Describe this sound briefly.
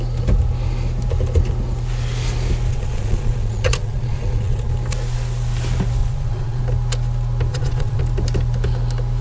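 Hand tools and wires being worked in an RV's 12-volt circuit breaker box: scattered sharp clicks and small metal taps.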